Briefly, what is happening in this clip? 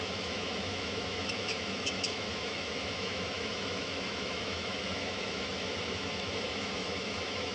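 Small benchtop metal lathe running steadily, with short, light metallic clinks of brass cartridge cases being handled in three small clusters.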